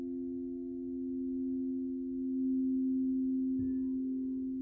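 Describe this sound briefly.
Frosted quartz crystal singing bowls played with a mallet: two low bowls sustain steady overlapping tones that swell and fade.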